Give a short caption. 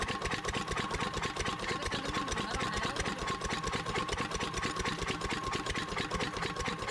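12 hp single-cylinder diesel irrigation pump engine running steadily, its firing strokes coming in an even, rapid beat throughout.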